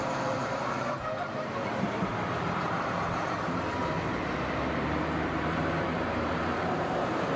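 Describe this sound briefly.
Vintage diesel tractor engines running steadily.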